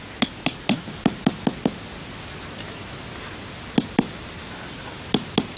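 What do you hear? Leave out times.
A hammer tapping short bamboo stakes into sandy ground.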